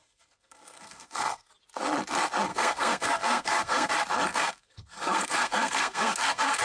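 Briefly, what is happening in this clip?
Handsaw cutting across a wooden plank with quick, even back-and-forth strokes, in two runs with a short pause between, until the board is cut through; a few light knocks follow.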